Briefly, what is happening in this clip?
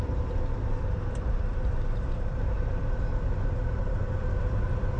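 Volvo semi truck's diesel engine running steadily under way, a continuous drone with road rumble.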